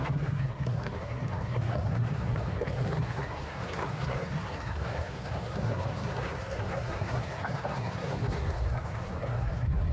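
Shallow stream trickling steadily. Wind rumbles on the microphone, gusting harder near the end.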